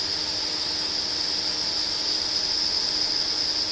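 A steady high-pitched whine over an even background hiss, with a faint low hum underneath; nothing starts or stops.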